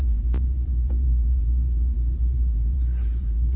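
A steady low hum under the recording, with a faint click about half a second in.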